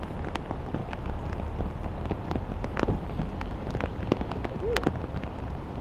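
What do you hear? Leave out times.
Steady rain falling, with many scattered sharp drips and taps.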